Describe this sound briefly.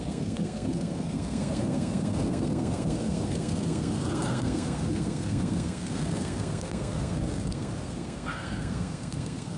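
Thunder rumbling in long rolls over steady rain, the rumble swelling several times.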